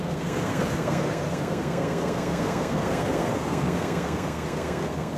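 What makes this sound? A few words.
boat engine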